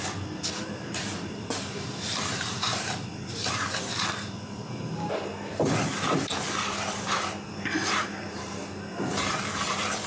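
Wooden spatula stirring dry semolina in a metal pan, with repeated scraping and rustling strokes as the grains are turned over while dry-roasting. A single sharp knock about six and a half seconds in.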